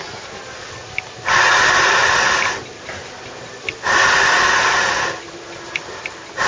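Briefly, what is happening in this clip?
Person blowing an Intex air bed up by mouth.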